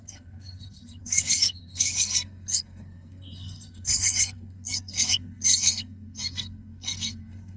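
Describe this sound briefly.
Common myna nestlings begging: shrill, raspy squealing calls in short bursts, over and over.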